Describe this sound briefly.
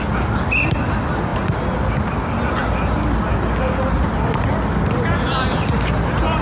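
Volleyball rally on an outdoor hard court: sharp smacks of hands and arms on the ball, with players shouting in bursts over steady background chatter. The loudest shouting comes late in the rally.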